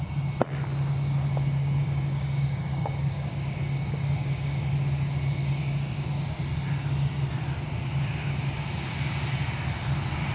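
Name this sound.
jet engine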